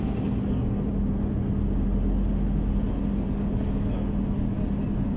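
Scania OmniCity city bus under way, heard from inside the passenger cabin: a steady low drone with a constant hum, plus road rumble.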